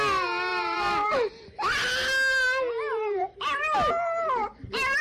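A baby crying in four loud wails with short breaks between them, the first held longest. The pitch wavers and falls at the end of each wail.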